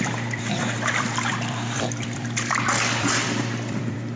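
Pool water trickling and splashing lightly around a wet puppy held at the pool's edge, with a few short splashes about two and a half seconds in. A steady low hum runs underneath.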